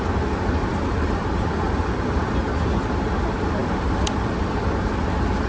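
Steady drone of an airliner cabin in flight: engine and airflow noise, even and unbroken, heaviest in the low end. A single light click about four seconds in.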